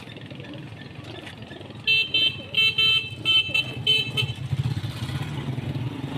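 A vehicle horn honks about six times in quick short blasts, then a vehicle's engine rumbles louder and rises in pitch as it passes close by.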